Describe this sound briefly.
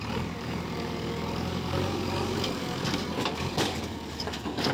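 JCB 3DX backhoe loader's diesel engine running steadily, its pitch and load changing a few times as the front loader bucket pushes and levels soil.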